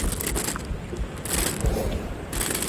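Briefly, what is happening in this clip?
Plastic bag liner in a cooler box crinkling in about four short rustles, over a low rumble.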